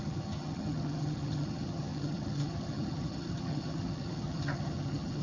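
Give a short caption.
Hotpoint heat pump tumble dryer running steadily, with a low hum from the drum, fan and compressor and a few faint ticks.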